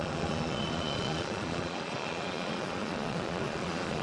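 Airbus A340-300's four CFM56 turbofans running at taxi power: a steady jet rumble with a faint high whine.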